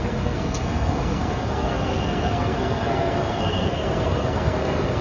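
A train running on rails: a steady low rolling noise with a faint, slowly falling tone, and thin high wheel squeals about two and four seconds in.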